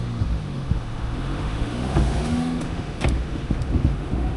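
A car engine running and accelerating close by, its pitch rising about two seconds in, with a couple of light clicks.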